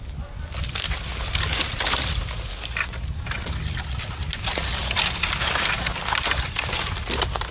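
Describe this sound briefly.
Small axe striking dry deadwood.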